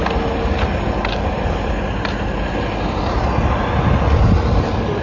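Heavy tow trucks' diesel engines running steadily, a low rumble with a faint steady whine that comes and goes. A few light clicks are scattered through it.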